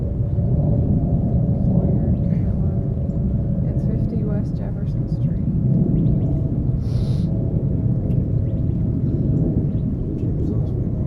neoscenes: on a red couch
Tempe, AZ, USA, 20 January